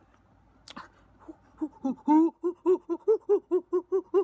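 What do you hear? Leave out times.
Mouth sounds of someone eating mango: soft, sparse clicks of biting and sucking on the fruit.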